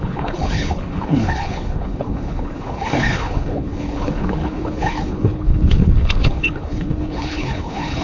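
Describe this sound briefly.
Small boat or kayak sitting on calm water.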